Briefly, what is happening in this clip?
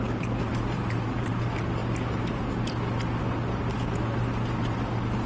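Eating sounds by hand from a steel plate.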